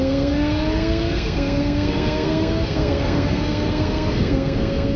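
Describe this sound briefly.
Engine under hard acceleration through the gears, with wind rush.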